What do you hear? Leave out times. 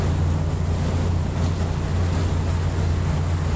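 Fishing boat's engine running steadily under way, a low hum, with the wake churning behind and wind buffeting the microphone.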